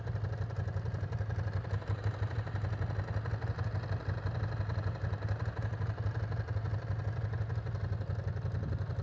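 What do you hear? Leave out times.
1998 Ducati ST2's 944 cc V-twin engine idling steadily, with an even rapid beat.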